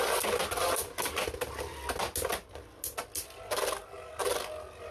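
Two Beyblade Burst spinning tops, Brave Valkyrie and Tempest Dragon, clashing in a stadium: an irregular run of sharp clacks as they hit, loudest in the first second or so, over a faint spinning whir.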